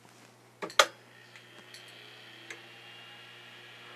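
Click of a Lotmaxx SC-10 Shark 3D printer's power switch being flipped on about a second in, then a faint steady whine as the printer and its laser module's cooling fan power up, with a couple of faint ticks.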